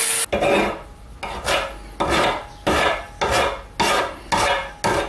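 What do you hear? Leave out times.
Angle grinder grinding steel.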